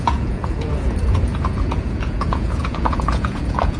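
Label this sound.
horse hooves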